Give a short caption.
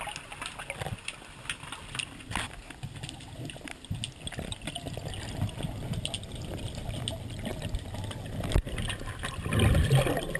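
Underwater sound heard through a diving action camera: scattered sharp clicks and knocks over a low water rumble.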